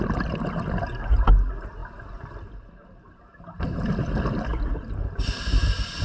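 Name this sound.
scuba regulator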